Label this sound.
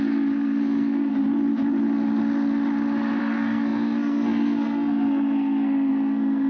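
steam whistle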